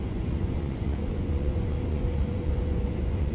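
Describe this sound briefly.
Steady cabin noise of a Boeing 777-200LR airliner on approach.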